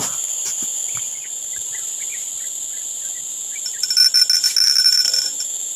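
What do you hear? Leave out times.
Insects buzzing steadily in a high, even drone.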